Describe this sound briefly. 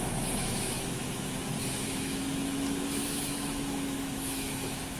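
Heavily loaded multi-axle diesel lorry crawling around a tight hairpin bend, its engine running low and steady under load.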